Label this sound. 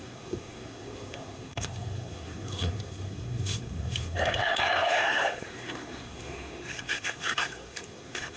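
rooster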